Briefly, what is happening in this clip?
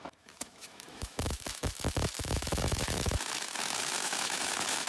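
Diwali fireworks going off.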